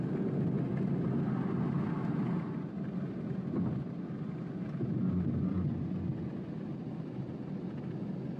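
Road and wind noise inside a moving car, a loud, steady rumble that cuts off abruptly near the end.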